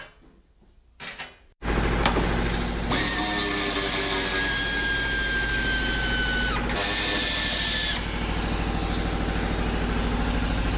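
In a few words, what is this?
motor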